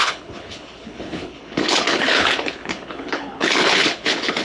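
Crinkling of a plastic pouch being handled and opened, in two rough bursts about two and four seconds in.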